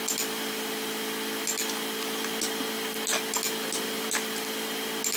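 Computer mouse clicking: about a dozen short, sharp clicks at uneven intervals, several in quick pairs, over a faint steady electrical hum.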